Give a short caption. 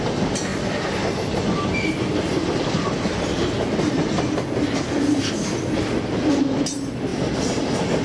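Double-stack intermodal freight train's loaded well cars rolling steadily past over a grade crossing: a continuous loud rumble of steel wheels on rail with clattering over the track.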